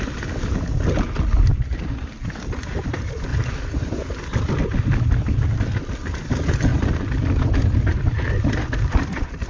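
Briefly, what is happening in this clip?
Mountain bike riding fast down a dirt bike-park trail, heard from a chest-mounted camera: wind buffeting the microphone over a steady rumble of tyres on dirt, with frequent knocks and rattles from the bike over rough ground.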